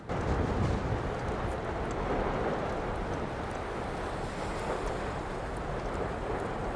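Lava fountain at an erupting volcanic vent: a loud, steady rushing noise with scattered crackles. It starts abruptly about half a second in, after a quieter hiss.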